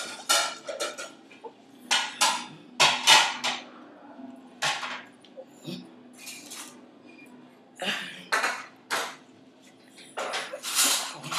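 Irregular clattering knocks and clinks in short clusters, over a low steady hum.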